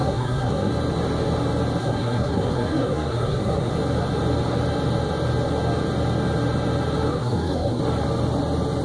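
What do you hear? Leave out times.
Flatbed tow truck's engine idling steadily with a low, even hum while its bed is tilted down for loading.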